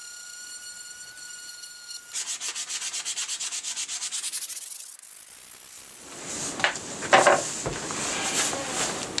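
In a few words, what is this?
sander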